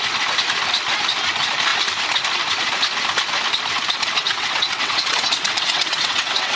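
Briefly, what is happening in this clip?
Antique horizontal hit-and-miss stationary engine running, its twin flywheels spinning: a steady mechanical clatter with many rapid clicks.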